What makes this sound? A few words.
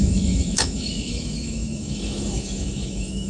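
fishing reel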